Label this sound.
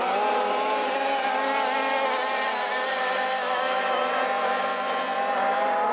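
RC boat engine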